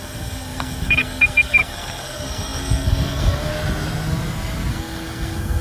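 Wind buffeting the microphone, with the faint whine of a micro RC pattern plane's motor rising and falling in pitch as it flies. Four quick high beeps sound about a second in.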